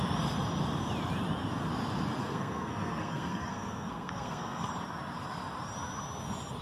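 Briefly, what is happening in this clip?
Wind and a steady outdoor hiss, with a faint high whine from the model plane's motor and propeller that wavers up and down in pitch as it flies.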